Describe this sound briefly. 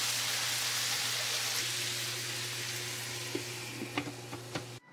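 Food sizzling as it fries in a pan, over a steady low hum.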